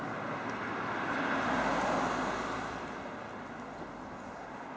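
Road traffic: a vehicle passes on the street, its tyre and engine noise swelling to a peak about two seconds in and then fading away.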